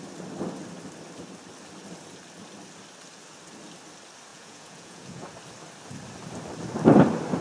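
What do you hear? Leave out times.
Steady rain falling.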